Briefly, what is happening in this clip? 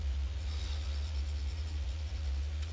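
Stylus strokes scratching across a Cintiq pen display's surface as soft, hissy scrapes.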